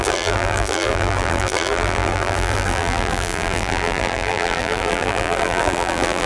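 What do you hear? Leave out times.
Volvo BM320 tractor engine idling steadily.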